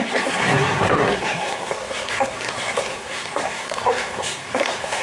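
Four-day-old puppies nursing: irregular wet sucking clicks mixed with short squeaks, the loudest about a second in.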